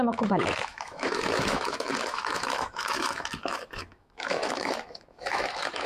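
Plastic snack packets crinkling and rustling in a few bursts as they are handled and pulled out of a cardboard box.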